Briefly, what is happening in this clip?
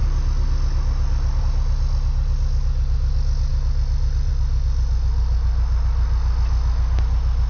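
A 2021 Subaru WRX STI's turbocharged 2.5-litre flat-four boxer engine idling through its stock quad-tip exhaust with a steady low rumble.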